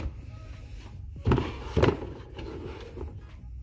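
A Logitech Rally Display Hub being pulled out of its molded pulp and cardboard packaging: rubbing and scraping, with two louder scrapes about a second and a half and two seconds in.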